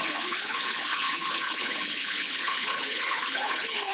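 Steady, loud rushing hiss of the stove's flame burning under an iron kadai of oil being heated, with faint voices in the background.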